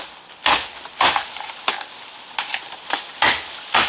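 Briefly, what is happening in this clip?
Machete chopping at bamboo stems.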